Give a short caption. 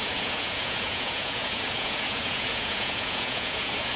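Small waterfall splashing steadily down a series of low rock steps: an even, hissy rush of falling water that does not change.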